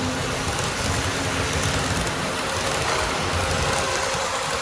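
KATO N-gauge JR Kyushu 813 series model train running on the track: a steady hiss of wheels and motor with a faint hum. It has an unpleasant running noise, which the owner traces to a wheel lifted off the rail.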